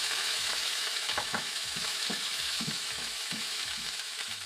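Sliced onion and garlic sizzling loudly in hot oil in a stainless-steel wok, with a spatula scraping and tapping against the pan as they are stirred.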